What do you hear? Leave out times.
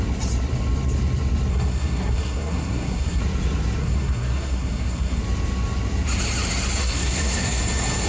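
A steady low rumble dominates.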